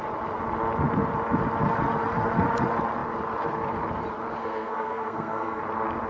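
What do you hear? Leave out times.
Electric bike hub motor whining at a steady pitch as the bike cruises on pavement.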